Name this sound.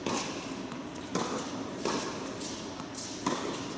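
tennis ball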